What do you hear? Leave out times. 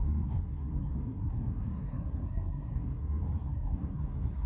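Car in motion, heard from inside the cabin: a steady low rumble of road and engine noise.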